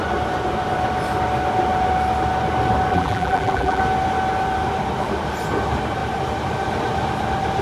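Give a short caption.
Kawasaki C151 metro train heard from inside the car as it pulls away slowly. Its traction motors give a strong whine that climbs gradually and steadily in pitch throughout, over a steady wheel and track rumble.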